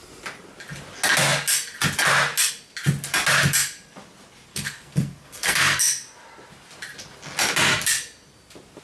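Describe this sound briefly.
Hand staple gun firing staples through fleece fabric into the boat frame.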